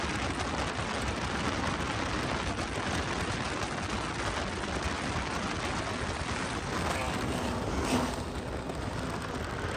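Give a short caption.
Loud wind and road rush from a car travelling at freeway speed.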